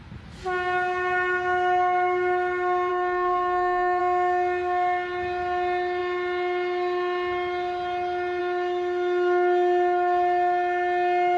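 A conch shell (shankh) blown in one long, steady, unbroken note that starts abruptly about half a second in, after a brief low rumble.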